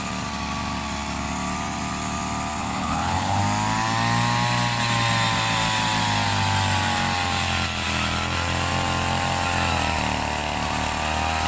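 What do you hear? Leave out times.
Backpack brush cutter's small engine, fitted with a chainsaw bar and chain, running at working speed as it saws into a coconut palm trunk.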